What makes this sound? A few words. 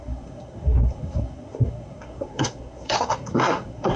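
computer mouse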